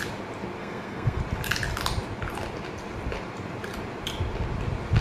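A person chewing a mouthful of fried rice and chicken close to the microphone, with wet mouth sounds and a few short sharp clicks.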